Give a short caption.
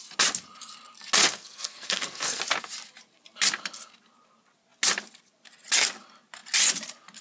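A very sharp N690-steel fixed-blade knife with a full flat grind slicing through sheets of paper: about a dozen quick cutting strokes, each a short crisp swish, some in quick pairs.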